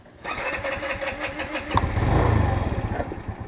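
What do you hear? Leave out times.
Arora Capirossi 50cc scooter being started with its electric starter. The first try whirs, catches briefly and dies away.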